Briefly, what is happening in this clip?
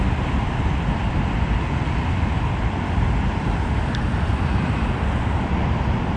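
Steady highway traffic noise.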